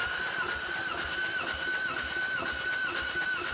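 Starter motor cranking a four-cylinder diesel engine that does not start, for a wet compression test with oil added to the cylinder. The starter's steady whine dips about twice a second as the pistons come up on compression.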